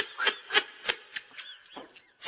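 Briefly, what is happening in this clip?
High-pitched laughter in three bouts of quick repeated bursts.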